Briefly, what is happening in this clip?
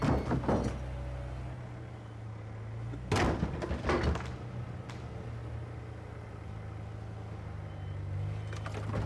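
Volvo wheel loader's diesel engine running steadily.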